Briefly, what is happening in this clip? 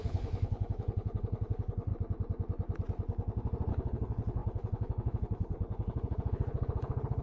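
Motorcycle engine running at low speed with a steady, even beat as the bike rolls slowly over a dirt lot.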